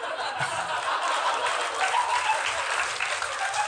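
Studio audience applauding steadily, with some laughter mixed in.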